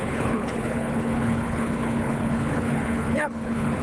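A steady low mechanical hum over a constant rush of noise, with a single spoken word near the end.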